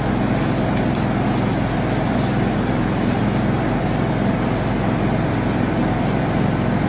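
Steady low mechanical hum over even background noise, with a few faint light clicks.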